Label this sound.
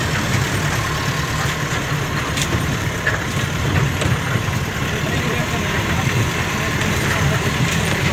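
vehicle engine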